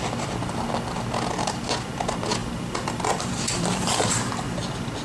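Scissors snipping excess paper off a planner decoration, with a scattered run of short, light snips and clicks and some paper handling.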